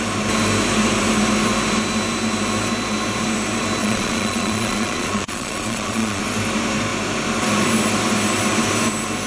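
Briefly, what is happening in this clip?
Laser micromachining station running on carbon fibre reinforced polymer: a steady whirring hiss over a low hum, with thin steady tones, stepping louder or quieter a few times.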